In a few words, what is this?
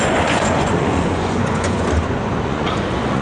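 traffic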